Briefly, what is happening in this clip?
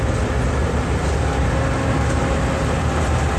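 CAT 320D hydraulic excavator's diesel engine running steadily under work.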